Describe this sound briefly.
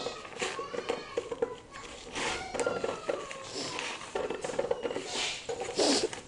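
Scissors cutting through a folded sheet of lined paper along a curved line: a steady series of irregular snips with paper rustling.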